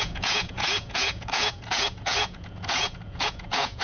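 Cordless impact driver run in short trigger bursts, about three a second, backing out the bolts of an engine's cast oil pan.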